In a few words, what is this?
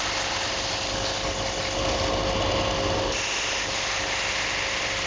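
belt sander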